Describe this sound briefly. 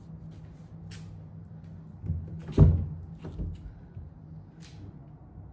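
A Toyota Corolla's car door being opened.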